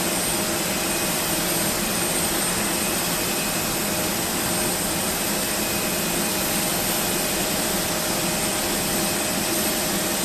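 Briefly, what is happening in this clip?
Steady mechanical drone: an even hiss with a few constant whining tones, unchanging throughout.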